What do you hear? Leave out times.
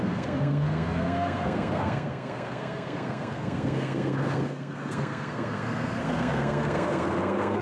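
Heavy diesel tractor units passing close by in traffic over steady road noise.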